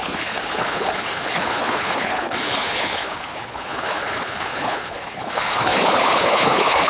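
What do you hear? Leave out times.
Small sea waves washing up on a sandy beach, in a steady hiss with irregular surges.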